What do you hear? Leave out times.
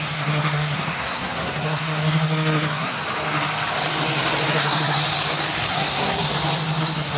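Tri-ang R.357 Class 31 model diesel locomotive running on OO gauge track: its electric motor and wheels give a steady, pulsing hum over a hiss.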